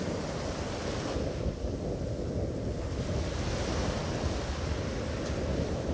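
Wind buffeting the microphone in a steady low rumble, over the hiss of small surf washing up the beach, which swells and fades.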